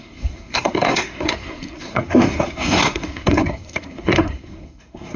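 A wooden stable gate and its steel pin latch being worked by hand, giving a series of irregular sharp knocks and rattles.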